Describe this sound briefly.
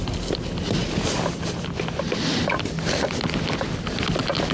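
Spade digging into sandy field soil.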